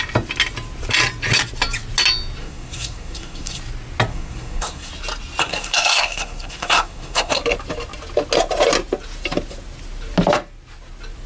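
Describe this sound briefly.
Clicks and knocks of brass sheet being worked in a small hand-operated sheet-metal brake.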